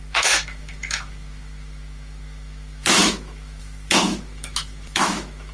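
Weihrauch HW95 break-barrel spring-piston air rifle in .25 being cocked, loaded and fired: four loud sharp clunks and snaps with smaller clicks between them, from the barrel breaking and locking shut and the spring piston firing.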